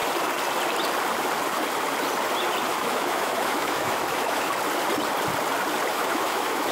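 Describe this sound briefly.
Small creek running steadily over rocks in a shallow riffle, an even rushing of water.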